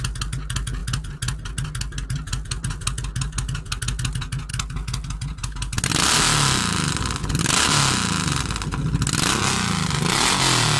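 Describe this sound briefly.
Suzuki Intruder 1500 LC's V-twin engine idling with a steady, rapid exhaust beat through chrome pipes.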